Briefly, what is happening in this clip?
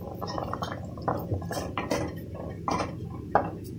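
A spatula stirring thick liquid in a metal pan, giving scattered light clicks and scrapes against the pan.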